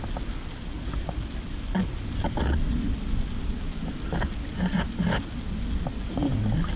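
Scattered short clicks and knocks from hands working a fishing line at an ice-fishing hole, over a steady low rumble, with a few brief murmured voice sounds near the middle and end.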